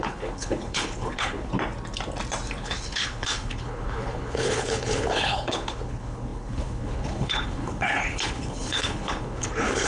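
A metal spoon clicking and scraping against a glass bowl, many small sharp clinks, then slurping and gulping as the bowl is tipped up to drink from it.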